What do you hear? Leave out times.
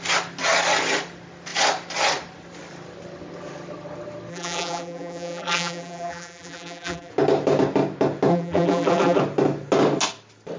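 Notched steel trowel scraping and combing tile adhesive over a concrete floor in repeated strokes.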